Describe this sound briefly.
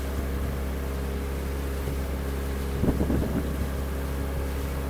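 Motorboat engine running at a steady speed while under way, over a haze of rushing water and wind.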